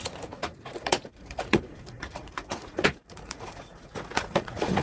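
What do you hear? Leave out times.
Utility knife slitting packing tape on a corrugated cardboard box, with the flaps torn and pulled open: an irregular run of short scrapes, rips and clicks.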